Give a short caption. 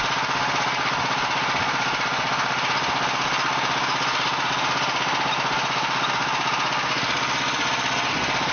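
Woodland Mills HM126 portable bandsaw mill running steadily, its gas engine at working speed driving the band blade through a log to trim off a slab.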